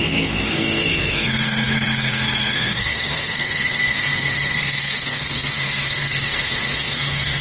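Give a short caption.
Small electric motors spinning the twin rotors of a homemade model Chinook helicopter, a high-pitched whine.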